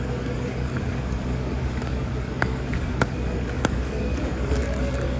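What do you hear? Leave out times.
Steady low hum of café background noise.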